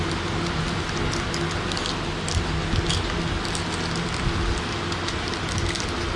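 Plastic wrapping crinkling and crackling in irregular little clicks as a new smartphone is handled and lifted out of its box, over a steady low hum.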